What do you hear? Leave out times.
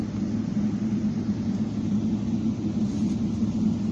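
Jet airliner cabin noise while taxiing: a steady low hum and rumble from the engines and the moving aircraft.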